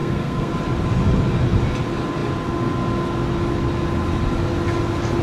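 A train running by: a low rumble with a steady hum over it.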